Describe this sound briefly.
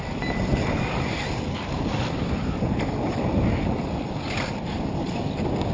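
Wind rumbling on the microphone, with faint, brief whines from electric 1/8-scale RC buggies racing on the dirt track.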